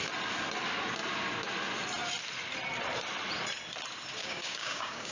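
Broken window glass clinking and breaking, a string of sharp, irregular knocks and clinks.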